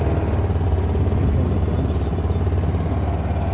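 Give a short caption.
Kawasaki Mule side-by-side utility vehicle's engine running steadily, a constant low drone heard from the seat as it drives along a dirt road.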